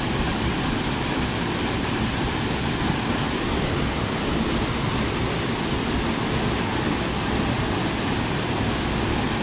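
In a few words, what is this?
stream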